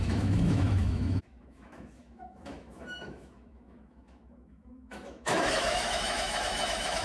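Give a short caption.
A Can-Am side-by-side UTV engine running, revved up and down several times.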